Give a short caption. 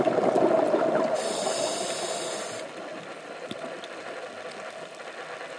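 Scuba diver's breathing heard underwater through the regulator.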